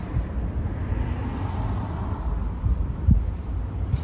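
Low rumble of wind and handling noise on a handheld phone microphone, with one thump about three seconds in.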